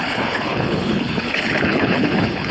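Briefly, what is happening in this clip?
Wind buffeting the microphone as a mountain bike rolls over a dirt singletrack trail, with scattered sharp clicks and rattles from the bike over the bumps.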